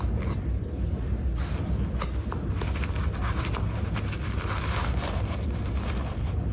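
Handling noise as gloved hands pull a plastic shaper rod and paper stuffing out of a pump. There are a few sharp plastic clicks, then rustling of the paper, over a low steady hum.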